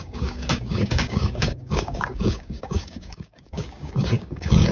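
Black English Labrador crunching a raw green bean: a run of irregular crisp crunches as it chews.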